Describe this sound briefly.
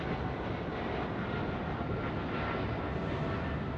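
An airplane passing overhead: a steady rumble with a whine that slowly falls in pitch.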